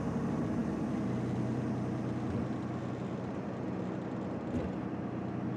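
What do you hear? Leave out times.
The Cummins ISM straight-six diesel of a 2010 MCI D4500CL coach running steadily at highway speed, heard from inside the passenger cabin as a constant engine drone over road and tyre noise.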